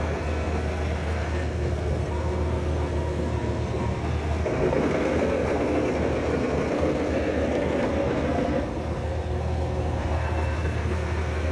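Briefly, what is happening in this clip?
Ship's engine running steadily while its Advance D300 marine gearbox is shifted between forward and reverse. The note changes a few times as the gears engage.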